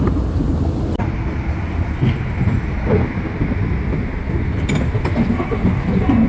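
High-speed rail station concourse ambience: a steady low rumble with scattered faint knocks and clicks.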